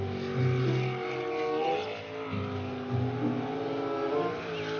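Racing jet boat engine running hard at high revs, its pitch rising and falling as the throttle changes through the turns.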